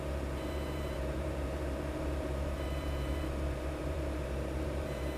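Mecalac 6MCR excavator's diesel engine running steadily while its hydraulics work the quick coupler to pick up a pallet-fork attachment. A faint high beep of under a second repeats about every two seconds.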